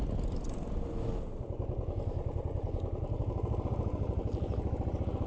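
Motorcycle engine running steadily while the bike rides along the highway, with an even low pulsing throb.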